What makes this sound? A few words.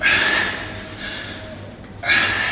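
breathing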